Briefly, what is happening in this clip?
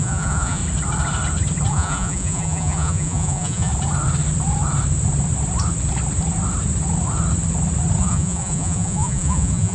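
Steady high-pitched chorus of insects trilling.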